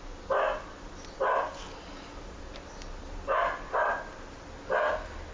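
A dog barking: five short single barks, unevenly spaced, two of them close together about three and a half seconds in.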